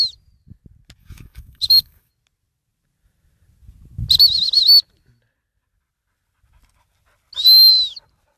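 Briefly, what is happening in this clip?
Four loud, high-pitched whistle blasts: whistle commands to a dog.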